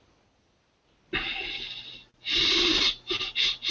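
A man breathing heavily: one long breath, a louder one after it, then a few short, quick breaths near the end.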